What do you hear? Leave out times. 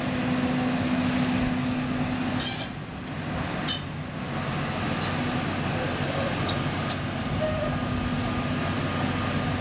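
John Deere 330C LC excavator's six-cylinder diesel engine running loudly, with scattered knocks and clanks from the machine.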